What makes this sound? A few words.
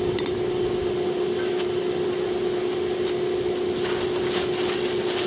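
furnace lid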